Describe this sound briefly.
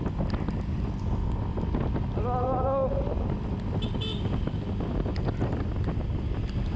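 Motorcycle riding uphill in traffic.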